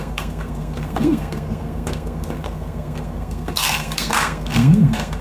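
Crispy roast suckling-pig (lechon) skin crackling as it is torn off by hand and chewed, with scattered sharp crackles and one louder crunch about three and a half seconds in.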